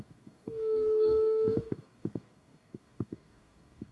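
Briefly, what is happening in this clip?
Low dove-like hooting: three short notes.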